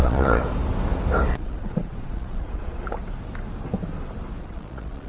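A man laughing for about a second and a half, cut off sharply. Then a faint low rumble with a few light clicks.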